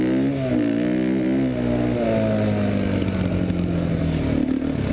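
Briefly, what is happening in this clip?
Yamaha Warrior 350 ATV's single-cylinder four-stroke engine racing under hard throttle, heard from on board: the revs climb and drop back again and again as the throttle is opened and shut.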